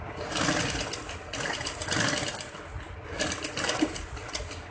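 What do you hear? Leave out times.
Domestic sewing machine stitching a seam in short runs.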